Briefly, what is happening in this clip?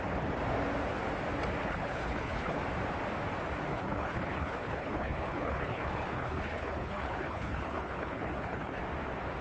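Steady loud rushing noise from riding an electric unicycle through a road tunnel: passing traffic and air rushing over the microphone, echoing off the tunnel walls.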